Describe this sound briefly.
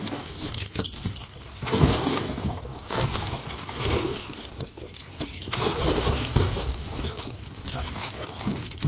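Large live fish thrashing and splashing in a shallow tarp-lined well of water in a boat.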